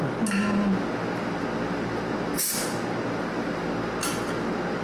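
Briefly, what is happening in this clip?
A few light clicks.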